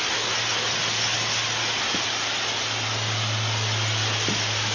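Water spraying from a garden hose nozzle onto a slate rubble-stone wall, a steady hiss with a low hum underneath, pre-wetting the joints so the mortar does not dry out too fast.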